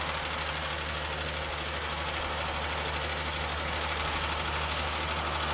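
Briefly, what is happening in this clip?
John Deere 6150R tractor's six-cylinder diesel engine running steadily under load while pulling a reversible plough through the soil, growing louder as the tractor comes closer.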